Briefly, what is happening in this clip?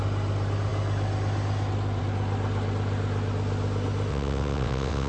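Diesel engine of an Isuzu Forward truck idling with a steady low hum.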